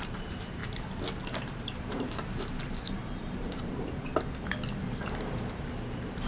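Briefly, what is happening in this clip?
Close-up chewing and biting of soft fruit, mango chunks and berries, spooned from a glass bowl of fruit in liquid, with many small sharp clicks scattered through.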